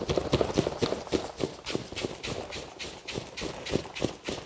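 A rapid, even run of hard taps, about four a second, that keeps going without a break.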